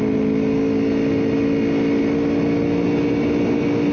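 Aprilia RSV4 RF's V4 engine running at a steady cruising speed, its pitch holding nearly constant, over steady wind noise.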